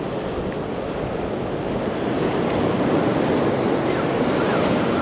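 Ocean surf breaking and washing up the beach, with wind rushing on the microphone; the wash grows a little louder about halfway through.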